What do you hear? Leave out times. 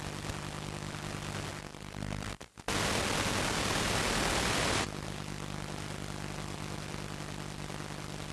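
Static hiss with a steady low hum on the analog FPV video link's audio.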